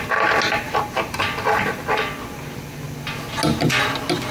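Light metallic clicks and clinks of a hand wrench and pliers working a brass pressure relief valve as it is tightened into a steel air compressor tank. A run of small clicks comes first, then a louder clink about three and a half seconds in.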